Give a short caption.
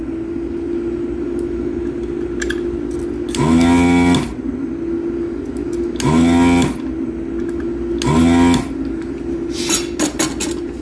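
Handheld desoldering gun's vacuum pump buzzing in four short bursts, each rising in pitch as it spins up, as it sucks molten solder off the RAM chip pins.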